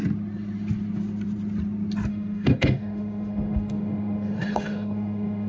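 A steady low electrical-sounding hum, with a few scattered clicks and two sharp knocks in quick succession about three seconds in.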